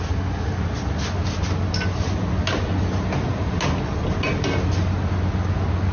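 Short metallic clicks and knocks from cast-iron taiyaki molds being handled and turned. There are a handful of them, the sharpest about two and a half, three and a half and four and a half seconds in, over a steady low hum.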